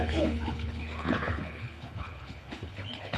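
Children playing with a plastic-bag ball on grass: faint voices, and a few dull knocks from kicks and footsteps near the end.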